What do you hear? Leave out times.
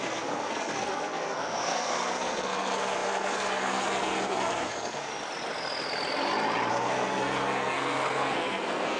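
Diesel engines of cargo boats and a barge passing close by under power, a steady drone with a high whine that dips and rises.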